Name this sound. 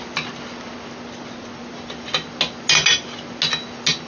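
hammer on anvil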